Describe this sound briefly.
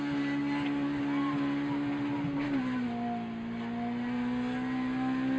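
Car engine under hard acceleration, heard from inside the cabin: revs climb through the gears.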